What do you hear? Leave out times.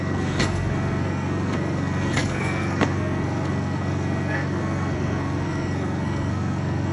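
Small Honda portable inverter generator engine running at a steady, even speed. A handful of sharp clicks and knocks from handling the unit and its gas fittings sound over it.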